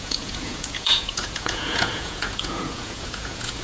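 Small clicks and taps of model-kit frame parts and screws being handled and fitted, with one sharper click about a second in.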